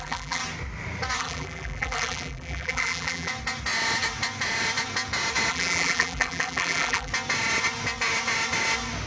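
Truck horns honking over and over in short, pulsing blasts, with the engines of several trucks running underneath.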